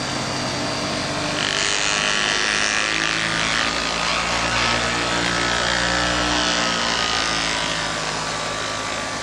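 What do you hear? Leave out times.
Bosch random orbit sander with a foam polishing pad running against a fiberglass-resin-coated wooden paddle blade, buffing the cured resin to a shine. It makes a steady buzzing whine that wavers slightly under load.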